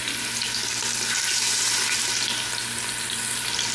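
Beef short ribs searing in hot olive oil in an Instant Pot on high sauté: a steady sizzle with scattered crackling pops.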